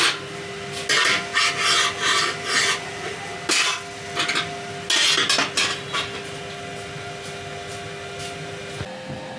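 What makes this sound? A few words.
metal parts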